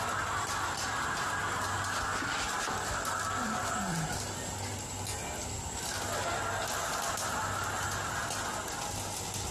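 Whole fish grilling on a wire rack over a gas burner flame, crackling with scattered sharp pops over a steady low hiss.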